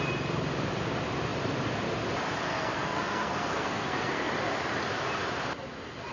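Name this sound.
traffic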